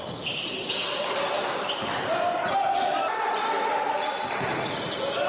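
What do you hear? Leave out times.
Sounds of a basketball game on a hardwood gym court: sneakers squeaking in many short, high squeaks, the ball bouncing, and indistinct voices of players and spectators in the gym.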